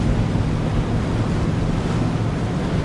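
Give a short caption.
Baia Italia 70 motor yacht cruising past: a steady low engine drone under the rush of water from its bow wave and wake, with wind noise on the microphone.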